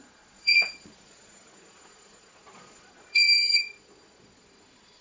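LY 5200 mobile BGA rework station being switched on: a sharp click of the power switch, then the station's power-on beeps. There are two beeps at the same high pitch, a short one about a second in and a longer one of about half a second a little past the middle.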